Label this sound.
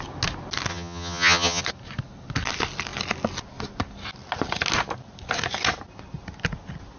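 stickers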